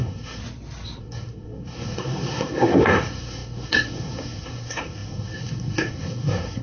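Handling noises as a light bulb is swapped in a Scentsy warmer: one sharp clatter about three seconds in, then a few faint clicks.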